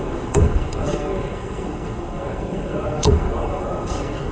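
Two steel-tip darts striking a Unicorn Eclipse sisal bristle dartboard, each a sharp thud, about 2.7 seconds apart, over a low steady hall background.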